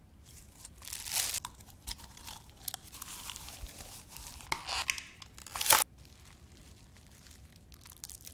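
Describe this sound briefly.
Plastic being bitten and chewed: irregular bursts of crunching and crackling.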